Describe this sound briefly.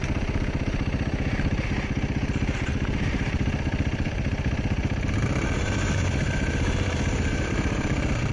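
Dirt bike engines running: a steady idle close by.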